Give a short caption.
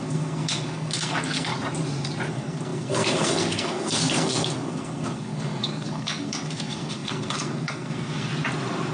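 Tap water running into a stainless-steel sink while a knife clicks and scrapes against a surf clam's shell as it is shucked.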